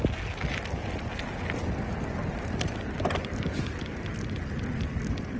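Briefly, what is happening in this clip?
Bicycle riding over a dirt path: the tyres crunch, and the bike and camera mount rattle in scattered sharp clicks over a low rumble of wind on the microphone.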